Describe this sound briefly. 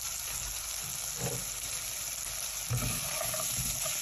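Mutton pieces sizzling in oil in a non-stick pot, with a steady hiss throughout.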